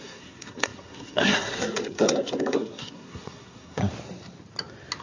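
Scattered light clicks and clinks of a hand ratchet and loose metal parts being handled at the cylinder head of a VW Beetle engine, with short rustling sounds in between.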